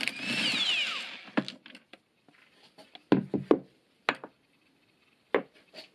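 A 3/4-inch impact wrench hammering for about two seconds with its motor pitch sliding, spinning off a left-hand-thread shaft nut on a transmission case. It is followed by a handful of separate sharp metal knocks.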